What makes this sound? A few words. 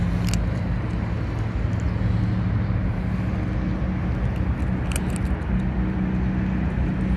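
machine hum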